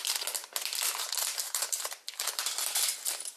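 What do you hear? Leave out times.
Clear plastic bags crinkling and rustling as they are handled, with small plastic building bricks rattling and clattering as they are tipped out onto a ceramic plate, in repeated bursts with short pauses.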